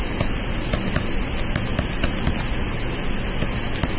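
Stylus tapping and scratching on a tablet screen during handwriting: a scatter of short sharp clicks over a steady microphone hiss.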